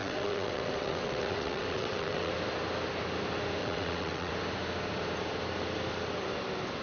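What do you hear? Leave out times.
Large mobile crane's diesel engine and hydraulics running steadily, with a wavering whine that drifts slowly in pitch over a constant mechanical hum.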